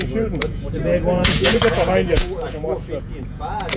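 Shot from a .22 rimfire Bergara rifle: a sharp crack about one and a half seconds in, among several other short cracks from gunfire around the range.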